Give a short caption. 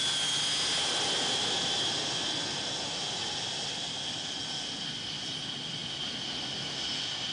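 Boeing 707 jet engines running: a loud high whine over a roar that slowly fades.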